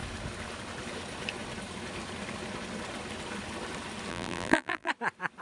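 Running water, a steady rush. It stops abruptly about four and a half seconds in, and a person's voice follows in a quick run of short bursts.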